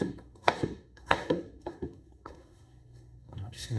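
Kitchen knife chopping a raw potato into chunks on a cutting board: about six sharp knocks at uneven intervals over the first two and a half seconds, then a pause.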